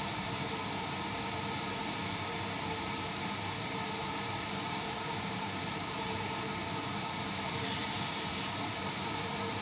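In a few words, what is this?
frying pan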